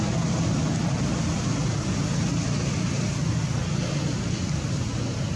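Steady, loud rushing noise with a low rumble, unchanging throughout.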